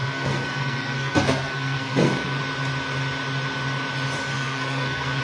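Creality Ender 3 V2 3D printer running mid-print: a steady whir from its cooling fans with a constant thin whine, over a pulsing hum from the moving stepper motors. Two brief knocks come about one and two seconds in.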